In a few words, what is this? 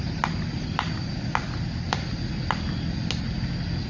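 chopping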